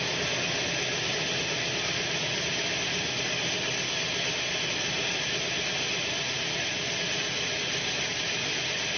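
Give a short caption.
Sawmill band saw cutting through a teak log, a loud steady mix of running blade and machine noise.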